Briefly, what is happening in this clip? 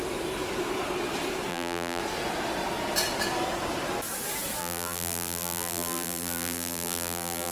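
Busy outdoor market ambience: indistinct crowd chatter over a steady low mechanical hum, with occasional clinks.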